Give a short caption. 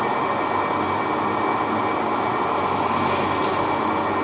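Manual lathe running steadily, with a steady high whine, as a cutting tool turns a spinning nylon bearing housing and peels off long curling chips.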